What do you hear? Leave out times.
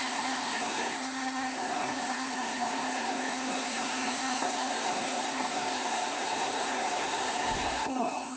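Handheld electric hair dryer running steadily, blowing on a wet cat's fur to dry it: an even airy hiss over a steady motor hum.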